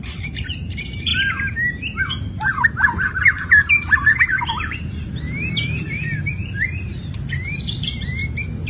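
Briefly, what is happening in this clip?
Caged songbirds, a long-tailed white-rumped shama among them, singing a continuous run of varied quick whistles, trills and chirps, with a steady low rumble underneath.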